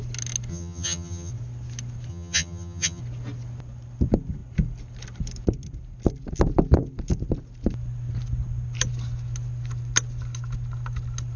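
A socket wrench and ratchet clinking and clicking on the accessory-belt bracket bolts as they are loosened, with a busy run of quick metal clicks in the middle. A steady low hum runs underneath and drops out during the clicks.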